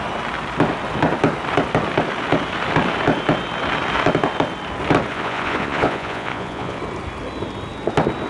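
New Year's fireworks going off all around: a continuous dense crackle with many sharp bangs scattered through, thickest in the middle.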